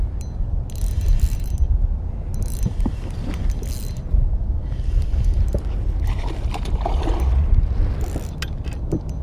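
Spinning reel being cranked in bursts to reel in a hooked largemouth bass, with a splash from the fish at the surface near the end.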